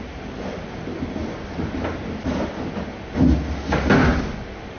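An Icy Breeze cooler air conditioner being pulled out of its cardboard shipping box: scraping and rustling of cardboard and packing sheet, with two loud thumps about three and four seconds in as the heavy unit knocks against the box.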